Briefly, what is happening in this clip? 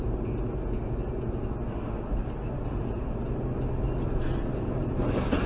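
Steady low rumble of road and engine noise from a moving car, as picked up by a dashcam.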